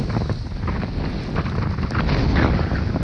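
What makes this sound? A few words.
wind noise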